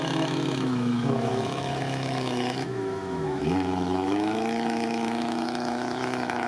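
Several off-road 4x4 engines revving hard at once, their pitches rising and falling as the vehicles push and dig through deep bog mud.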